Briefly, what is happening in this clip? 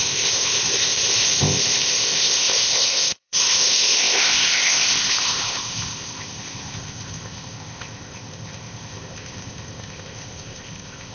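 Cumin seeds and salt sizzling in hot oil in a pot, with a couple of knocks.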